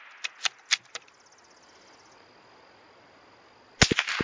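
A CZ 457 bolt-action .22 LR rifle firing a CCI Mini-Mag 40-grain round about four seconds in, a sharp crack followed by echoes. Before it, the echo of the previous shot fades out, then four quick clicks in under a second as the bolt is cycled.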